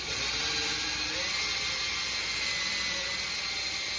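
Cordless drill running steadily, its bit drilling into a center-punched mark in sheet metal: a steady whine.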